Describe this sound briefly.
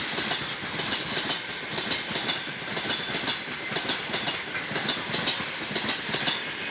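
Heavy freight train of open gondola wagons rolling past at close range: a steady rumble with the wheels clattering over the rail joints in a rapid, continuous clickety-clack.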